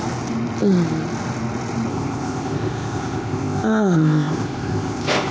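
A woman's two short wordless murmurs, each falling in pitch, about half a second in and again around three and a half seconds in, over a steady low hum, with a few clicks near the end.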